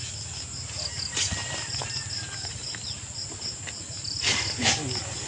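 Crickets chirping in an even, rapid pulse over a steady high insect drone. A few sharp knocks and scrapes from a long digging bar worked into the soil of the hole, the loudest about four and a half to five seconds in.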